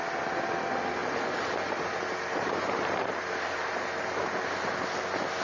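A small boat's engine running steadily under way, with water splashing against the hull and wind on the microphone. A louder rush of splashing about two and a half seconds in, and another near the end.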